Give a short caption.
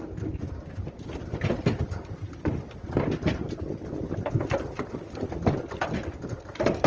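Cattle hooves knocking and clattering irregularly on a livestock trailer's ribbed floor as the animals walk off it.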